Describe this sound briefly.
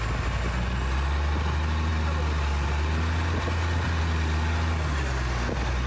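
Motorboat engine running steadily at speed, a loud low hum, with the rush and splash of water along the hull.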